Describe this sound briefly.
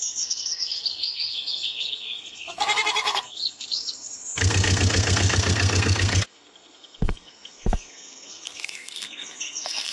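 Goats bleating.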